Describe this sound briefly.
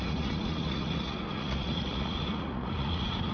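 Shimano Ultegra spinning reel being cranked during a lure retrieve: a steady whir with a few brief pauses, over wind noise on the microphone.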